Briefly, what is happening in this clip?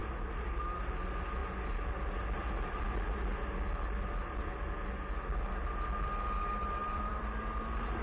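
Snowmobile engine running steadily at cruising speed, a constant engine whine over a low rumble, heard from a camera mounted on the sled.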